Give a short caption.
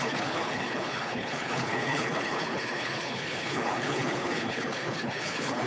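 JR Kawagoe Line E233-series electric train passing close by.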